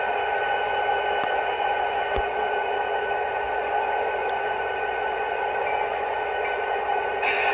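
Model train running on the track: a steady hum with several constant pitches, with a sharp click about two seconds in.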